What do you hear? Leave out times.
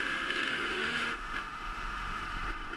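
Dirt bike engine revving up and down over and over as the throttle is opened and closed around the motocross track, heard close from a helmet-mounted camera, with scattered clattering knocks.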